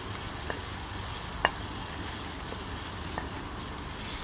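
Onion and grated carrot sizzling faintly in butter and oil in a cast-iron pot, with a few separate sharp clicks.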